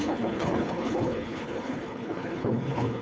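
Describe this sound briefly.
Three sharp knocks and clunks over a steady mechanical hum and background noise.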